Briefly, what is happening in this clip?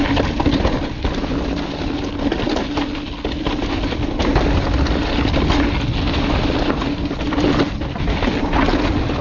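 Mountain bike descending rocky dirt singletrack: loud wind rushing over the helmet-camera microphone, with tyres crunching over gravel and the bike rattling and knocking over rocks.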